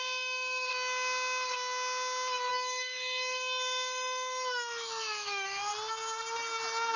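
Dremel rotary tool running with a steady high whine as it grinds down an alpaca's fighting teeth. Its pitch sags for about a second just past the middle, then comes back up.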